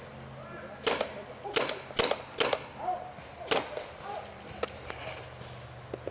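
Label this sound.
paintball gun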